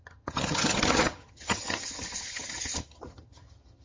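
A tarot card deck being shuffled by hand in two runs of rapid card flutter, the first about a second long and the second slightly longer, with a short break between.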